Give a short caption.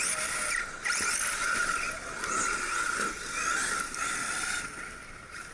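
Brushless electric RC cars running off-road: a high motor whine that rises and falls with the throttle over a steady background whine.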